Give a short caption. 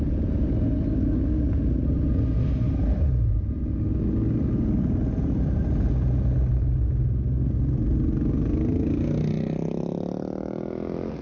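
Motorcycle engine running under way.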